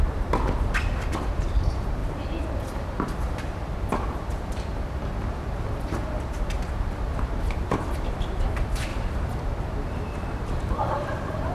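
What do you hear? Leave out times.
Tennis balls struck by rackets and bouncing on a hard court during a doubles rally.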